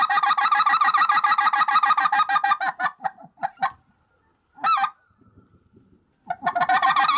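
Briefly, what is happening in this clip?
Hunter's hand-blown waterfowl call, close and loud: a single note.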